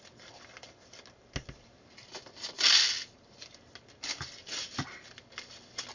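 Clear plastic parts bags rustling softly as they are handled. About two and a half seconds in, small plastic building bricks are tipped out of a bag into a plastic bowl with a brief rattle. A few sharp taps of parts and bowls on the tabletop come before and after.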